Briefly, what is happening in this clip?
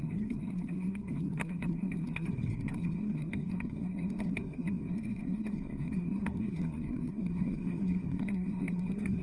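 Steady rumble of a dryland mushing rig rolling over wet beach sand, with light rattles and clicks.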